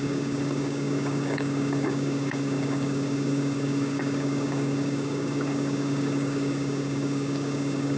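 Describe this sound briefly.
A steady low hum, with a few faint ticks and rustles of 550 paracord being pulled and tightened by hand.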